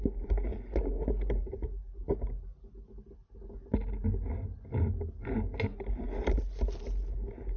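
Close rustling and scattered knocks from camouflage foliage and gear moving against the camera, over an uneven low rumble, with a brief hissy rustle about two-thirds of the way through.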